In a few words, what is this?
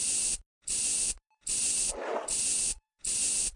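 spray can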